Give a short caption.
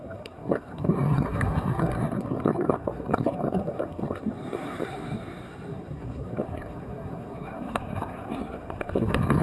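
Scuba regulator breathing underwater.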